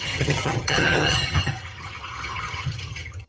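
Water from a kitchen faucet running into a metal sink. It builds up, gushes loudly for a moment about half a second in, then runs on more quietly.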